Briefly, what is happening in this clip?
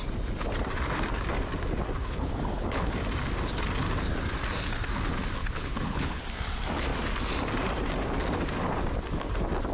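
Wind rushing on the camera microphone as a mountain bike is ridden fast down a dirt trail, with tyre rumble and frequent short clicks and rattles from the bike.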